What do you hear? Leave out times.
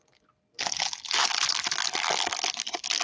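Cellophane wrapper on a stack of trading cards being cut with scissors and pulled open, crinkling and crackling.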